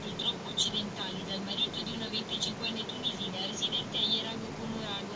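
Cicadas chirping in a rapid, uneven run of short high pulses, over a faint low steady hum.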